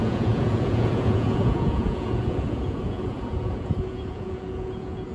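A ten-car electric train, a JR 225 series 100 番台 set coupled to a 223 series 2000 番台 set, running away along the track. Its steady wheel-on-rail rumble fades gradually as the last car draws off.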